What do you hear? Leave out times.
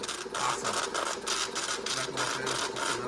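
Index Everest-D V4 braille embosser punching braille dots into paper.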